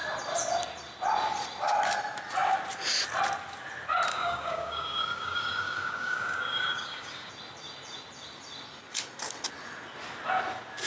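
Birds calling: a run of short calls about one to three seconds in, then one drawn-out call in the middle, over faint outdoor ambience with a few sharp clicks scattered through.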